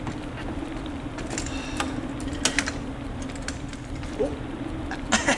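A steady low hum with scattered sharp clicks and crackles, the clearest of them about two and a half seconds in and again near the end.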